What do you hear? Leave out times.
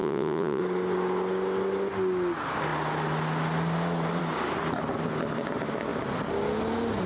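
Modified cars accelerating away one after another. Each engine's pitch climbs as it revs and drops sharply at each gear change, several times over.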